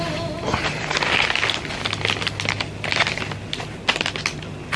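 A thin plastic wrapper or packet being handled and crinkled, giving irregular sharp crackles that start about a second in.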